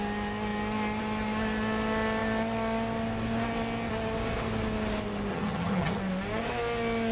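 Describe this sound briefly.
A Fiat 124 Coupe race car's four-cylinder engine running hard at high revs, heard from inside the car.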